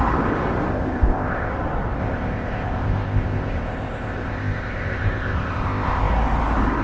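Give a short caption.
Road traffic passing close by on the bridge roadway.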